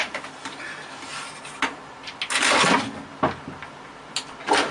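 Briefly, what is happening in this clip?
A kitten's claws scrabbling and knocking against the side of a computer tower case.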